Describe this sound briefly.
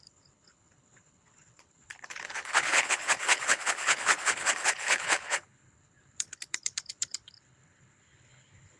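Insects calling: a steady high-pitched whine throughout.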